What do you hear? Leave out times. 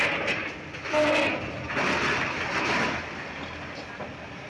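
Manitou TLB 844S backhoe loader running while its bucket smashes through a masonry wall.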